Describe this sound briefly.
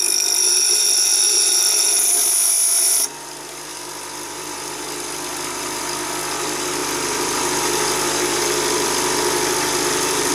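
Bench grinder running while a large HSS twist drill is held to its wheel for sharpening: a steady motor hum under a grinding hiss, the level stepping up and down abruptly several times.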